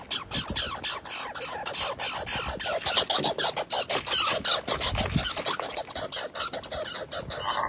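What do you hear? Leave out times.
Two male red squirrels fighting, giving repeated harsh calls.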